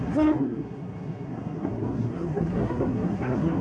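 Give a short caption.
Keifuku Mobo 600 tram running.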